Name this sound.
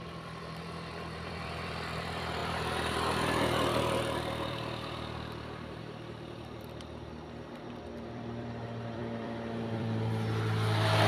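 passing vehicle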